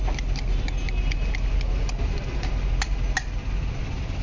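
Light metallic clinks of a spoon striking a metal mixing bowl, irregular and several a second, with two sharper clinks about three seconds in. Underneath is a steady low rumble of street traffic.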